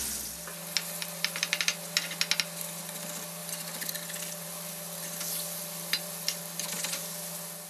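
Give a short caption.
Eggs sizzling in hot oil in a metal wok, with a metal spatula scraping and clicking against the wok as they are broken up and scrambled.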